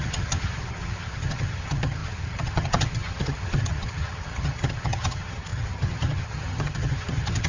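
Typing on a computer keyboard: a quick, uneven run of key clicks as a file name is typed in.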